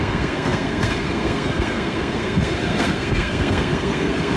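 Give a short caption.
Passenger train rolling along, heard from on board: a steady rumble of wheels on the rails with irregular clacks as the wheels pass over rail joints.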